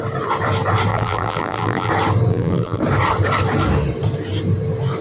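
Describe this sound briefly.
Hand wire whisk beating flour into a wet cake batter in a bowl.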